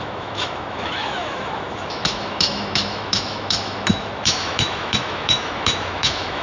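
A hammer driving a tent stake into the ground: about a dozen evenly paced strikes, roughly three a second, starting about two seconds in, the later ones with a metallic ring.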